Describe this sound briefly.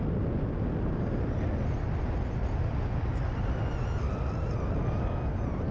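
Wind from a paraglider's flight rushing over the microphone: a steady, loud noise heaviest in the low end, with no let-up.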